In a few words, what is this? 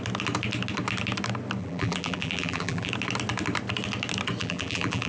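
mechanical keyboard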